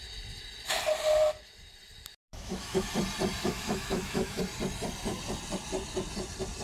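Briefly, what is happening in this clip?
Narrow-gauge steam locomotive.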